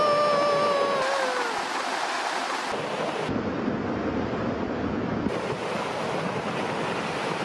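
A high voice holds a long wailing cry that sags and fades out about one and a half seconds in. Then comes a steady rushing noise as a rockfall pours down a snowy slope in a cloud of dust, mixed with wind on the microphone.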